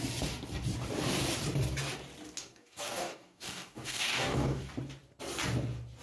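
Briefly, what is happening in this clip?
A plastic-wrapped air cooler being pulled up out of its cardboard carton: cardboard and plastic scraping and rubbing in several noisy bursts.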